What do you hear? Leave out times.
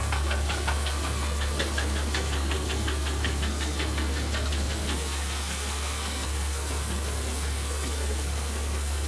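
A Swaraj 855 FE tractor's three-cylinder diesel engine runs steadily under load, driving a wheat thresher through its PTO shaft, with the thresher's drum and sieves churning.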